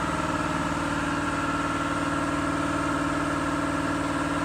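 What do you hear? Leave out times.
NikMann automatic edgebanding machine running: a steady mechanical drone with several held tones over a low rumble.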